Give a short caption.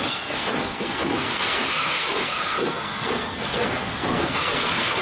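Steam locomotive 46115 Scots Guardsman working a train out, with evenly spaced exhaust beats and hissing steam.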